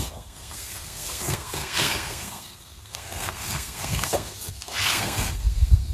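A rod with a Y-piece tip being pushed along through a mossy lawn to press a boundary cable into the turf: repeated rasping swishes as it tears through grass, moss and soil. Footsteps in rubber boots on the grass, with low thuds near the end.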